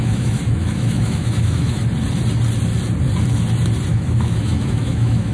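Pasta in sauce frying in a stainless steel pan on an induction hob: a steady sizzling hiss over a low, even hum.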